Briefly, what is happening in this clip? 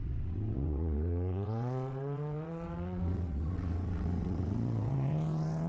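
Hill-climb race cars accelerating hard up the course one after another. Each engine's pitch climbs and drops back at every upshift.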